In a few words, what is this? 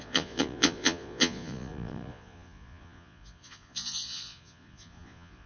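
hammer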